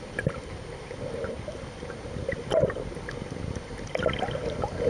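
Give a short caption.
Underwater sound as heard by a camera held under the sea: a muffled, steady wash of water with frequent small clicks and knocks.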